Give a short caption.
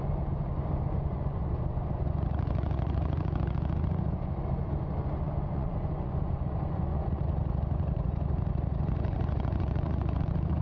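Harley-Davidson Sportster 883's air-cooled V-twin engine and exhaust heard while riding on the road, a deep steady note that shifts in pitch several times.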